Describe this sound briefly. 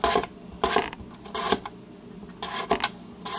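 Chef's knife slicing a raw potato into thin slices on a wooden cutting board, the blade coming down against wooden chopsticks laid either side.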